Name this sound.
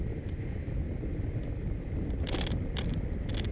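wind noise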